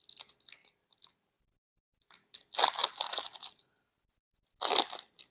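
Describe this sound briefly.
Foil Pokémon booster pack wrapper crinkling and tearing as it is ripped open by hand, in several bursts of crackling.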